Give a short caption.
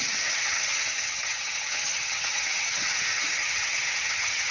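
Eggplant pieces sizzling as they are tipped into hot mustard oil with frying onion, ginger and garlic in a nonstick kadhai.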